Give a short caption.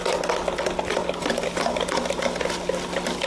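Wire whisk clicking rapidly and unevenly against a stainless steel mixing bowl as cornbread batter is stirred.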